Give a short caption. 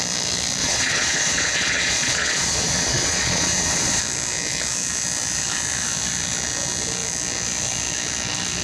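TIG welding arc on metal tubing: a steady, loud hiss.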